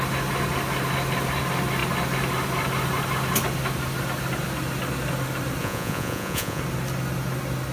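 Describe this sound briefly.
Dainichi DLG-SHB engine lathe running with its spindle turning at 400 rpm, a steady geared hum from the headstock.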